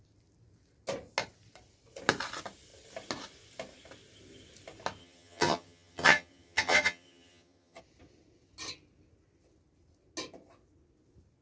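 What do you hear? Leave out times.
Metal spoon clinking against a metal pot and a serving tray as chopped onions are scraped into the pot and stirred.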